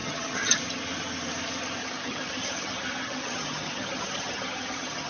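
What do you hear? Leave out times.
Milk squirting into a steel pail of frothy milk as a cow is milked by hand, over a steady low mechanical hum.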